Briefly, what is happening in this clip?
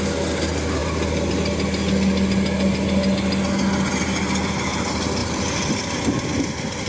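Thai-built 105 tracked rice combine harvester running steadily as it cuts and threshes rice: continuous engine and machinery noise with a steady low hum.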